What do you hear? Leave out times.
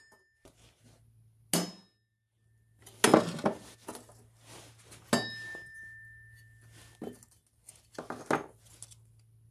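Hammer striking a steel punch to drive drilled-out rivets out of a bench grinder's sheet-steel wheel guard.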